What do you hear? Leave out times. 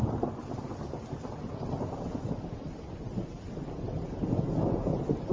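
Thunderstorm: steady rain hiss.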